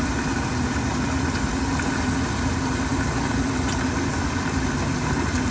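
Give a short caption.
Steady low mechanical hum of a running kitchen appliance, with a few faint ticks.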